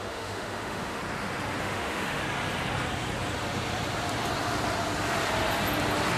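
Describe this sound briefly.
Steady rushing noise of engines and traffic.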